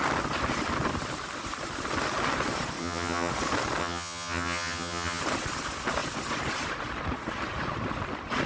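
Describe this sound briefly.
Train running across a steel truss railway bridge: a steady rumble of wheels on the rails with wind rushing past the microphone.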